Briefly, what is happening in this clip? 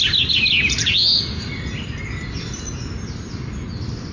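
Birds chirping and singing, with several loud, fast trills, over a faint steady background hiss.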